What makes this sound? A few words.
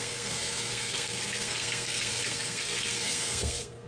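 water tap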